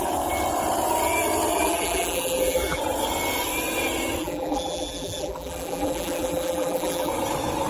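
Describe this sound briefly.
Radio-controlled 1/14 hydraulic wheel loader working, its electric motors and hydraulic pump whining and rising and falling in pitch under load as it pushes snow, with a reversing beeper sounding in stretches.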